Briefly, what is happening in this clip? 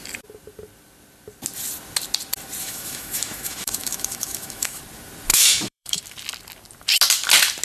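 Close-up handling sounds of face care and food in a series of short bursts: crackles, crunches and scrapes.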